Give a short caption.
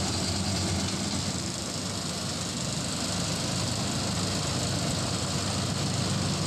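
Claas Arion 640 tractor's engine running steadily while it pulls a Claas Rollant 454 round baler, with a strong mechanical hiss over the engine note.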